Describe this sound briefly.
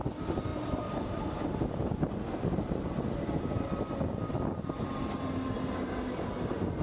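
Comeng electric suburban train running past close by: a loud, steady rumble of wheels on the rails with a faint whine riding over it.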